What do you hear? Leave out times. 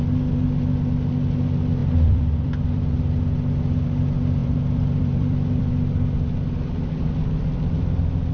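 Heavy truck's diesel engine running at a steady drone inside the cab while driving on a wet highway, with a constant hiss of tyres and rain.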